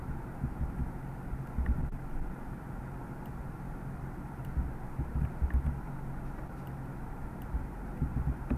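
Steady low background rumble with a mains-like hum, uneven low thumps and a few faint clicks.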